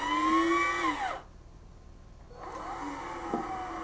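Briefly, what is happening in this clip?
Old Black & Decker cordless drill motor, driven by an Arduino, winding and unwinding the cord on a spool to raise and lower a chicken coop door.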